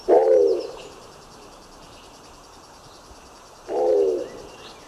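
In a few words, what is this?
pigeon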